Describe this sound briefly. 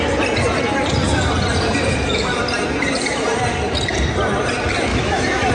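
Basketballs bouncing on a hardwood gym floor as players dribble during warm-ups, many uneven overlapping bounces echoing in a large gym, with voices underneath.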